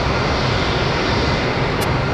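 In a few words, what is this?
aircraft engine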